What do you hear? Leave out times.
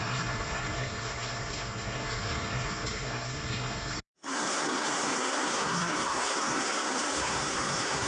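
Heavy rain falling as a steady hiss.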